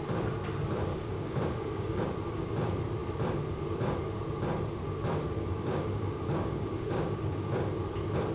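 Small 12 V diesel heater running: its fuel pump knocks steadily, about one and a half knocks a second, over a steady hum.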